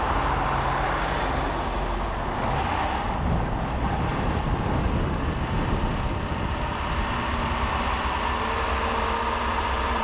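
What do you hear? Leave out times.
The 1962 Ferrari 250 GT/E's freshly rebuilt three-litre V12 running as the car drives at low speed, heard from just above the open engine bay.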